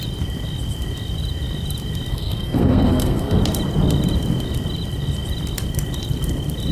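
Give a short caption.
Campfire crackling with scattered sharp pops over a low rumble, under a steady, high, pulsing trill of crickets.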